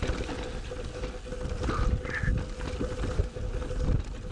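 Mountain bike rolling over rocky singletrack: tyres on rock, the bike rattling and knocking over ledges, with wind rumbling on the camera microphone. A faint steady whine runs throughout, and a couple of short squeaks come about two seconds in.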